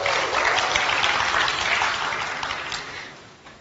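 Audience applauding, dying away about three seconds in.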